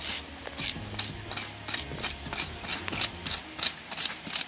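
A knife scraping scales off a tarpon in quick repeated rasping strokes, about three to four a second.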